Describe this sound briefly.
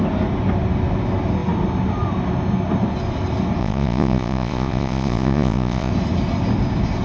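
JR East E129 series electric train running at a steady speed: continuous rumble of wheels on rail with a steady low hum and a faint high tone.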